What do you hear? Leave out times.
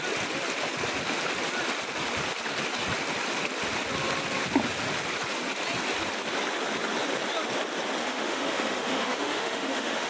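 Shallow river rapids rushing over rocks: a steady wash of water noise.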